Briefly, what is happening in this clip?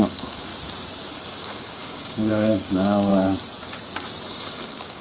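Beef, shrimp and mushrooms frying in an oiled metal pan, a steady high sizzle.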